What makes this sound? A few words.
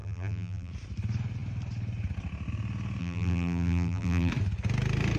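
ATV engine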